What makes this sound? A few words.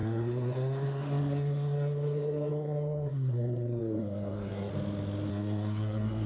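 car exhaust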